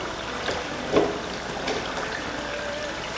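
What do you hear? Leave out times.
Hot oil bubbling and sizzling steadily in an electric deep fryer with wontons frying in it, with a few light knocks of a ladle against the fryer as they are scooped out.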